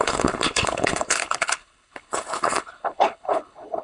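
Tarot cards being riffle-shuffled: a fast run of card clicks for nearly two seconds, then a shorter rustle and a few light taps as the deck is squared.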